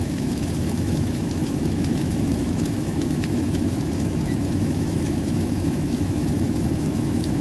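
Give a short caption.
Whitebait patties sizzling in oil in a nonstick frying pan: a steady hiss with fine crackles, over a steady low rumble.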